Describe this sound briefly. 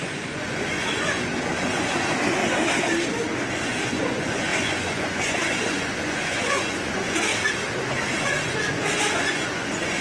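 Coal train's steel gondola cars rolling past close by: a steady rumble of wheels on rail with scattered clicks and clanks.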